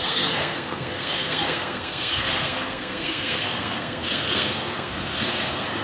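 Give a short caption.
Victor V9 600 W commercial bagged vacuum cleaner running with a steady hum and airflow hiss.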